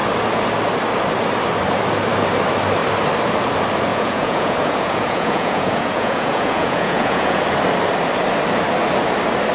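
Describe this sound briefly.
Fast river current rushing over rocks in a riffle: a steady, even rush of water.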